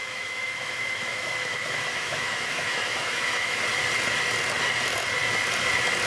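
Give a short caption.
Electric hand mixer running steadily with a high motor whine, its beaters creaming butter and sugar in a glass bowl.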